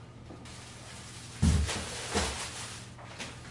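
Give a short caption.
Household knocks and thumps as groceries are brought in and put away: about five sharp thumps of doors or cupboards shutting and bags being set down, with rustling between.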